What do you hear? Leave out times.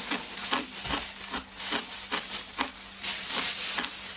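Hard ice cubes being crunched and chewed close to the microphone.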